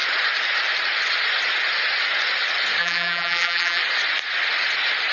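Floodwater rushing down a flight of steps in a loud, steady torrent.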